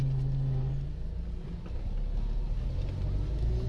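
Car engine running and road rumble heard from inside the cabin while driving. The engine's hum is steady, then drops to a lower note about two seconds in.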